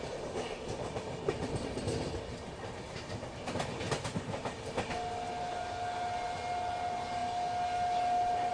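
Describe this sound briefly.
Rajdhani Express running at speed, wheels clattering over the rails.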